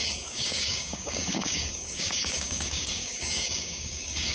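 Night insects: a steady high-pitched chorus, with one loud, fast pulsed insect call about two seconds in that lasts about a second, roughly ten pulses a second.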